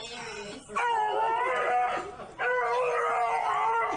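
A dog letting out long, high, steady-pitched howling screams, two full ones of about a second and a half each with short breaks between, that sound just like a TIE fighter.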